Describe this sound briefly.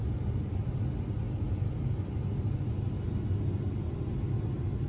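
Airliner cabin noise: a steady low rumble of jet engines and rushing air with a constant hum.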